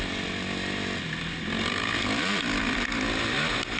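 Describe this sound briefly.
A KTM four-stroke motocross bike's engine heard from the rider's helmet camera, revving up and down hard as the bike rides the track. Its pitch rises and falls, with several louder pulls along the way.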